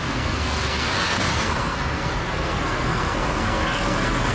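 Road traffic noise on a multi-lane highway: a steady rush of vehicles passing, a little brighter in the first couple of seconds.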